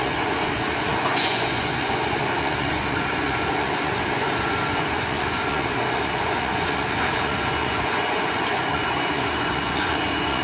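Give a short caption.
Diesel engine of a truck-mounted crane running steadily under lift work.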